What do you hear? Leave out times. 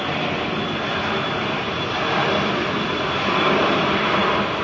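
A business jet's two rear-mounted turbofan engines at taxi power as the jet approaches.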